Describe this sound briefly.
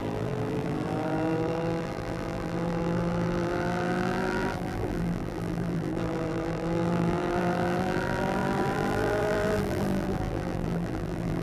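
Phantom S21 race car's engine at racing speed, heard from the cockpit.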